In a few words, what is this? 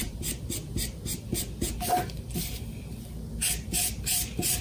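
marker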